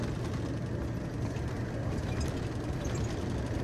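Tour bus driving along, heard from inside the cabin: a steady low engine and road rumble.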